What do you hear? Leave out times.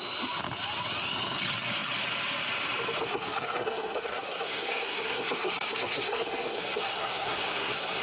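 Cordless drill driving a hole saw through a wooden panel.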